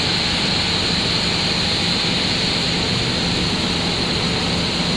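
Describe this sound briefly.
Steady industrial din of a running four-screw cast stretch film extrusion line. A high-pitched hiss sits over the machine noise.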